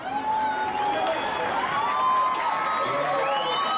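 Crowd in the stands cheering and shouting, with drawn-out whoops and calls overlapping.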